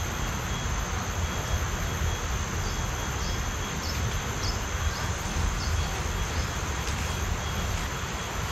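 Steady insect chorus, with a run of short high chirps about twice a second from about three seconds in to about seven seconds in, over a low rumble.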